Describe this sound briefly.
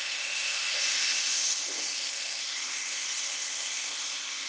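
Electric drill spinning a toilet brush against a carbon-crusted two-stroke moped cylinder head: a steady motor whine with the bristles scrubbing.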